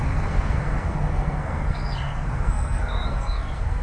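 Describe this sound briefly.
Steady low outdoor rumble.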